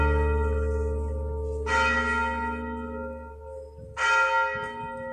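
A bell ringing, struck again about one and a half seconds in, again a couple of seconds later and once more near the end, each strike ringing on and fading slowly.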